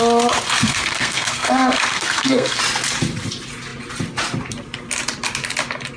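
Foil blind-bag packets crinkling and rustling as they are handled, with irregular small clicks, fading toward the end.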